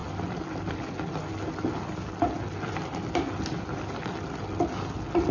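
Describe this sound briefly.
Wooden spatula stirring noodles and vegetables through hot masala broth in a pot on the stove: a steady sizzle under soft, wet stirring, with a few short scrapes of the spatula against the pot.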